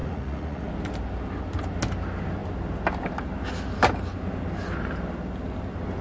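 A few faint, sharp computer mouse clicks, spaced about a second apart, over a steady low hum. The loudest click comes about three and a half seconds in.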